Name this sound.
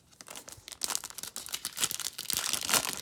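foil wrapper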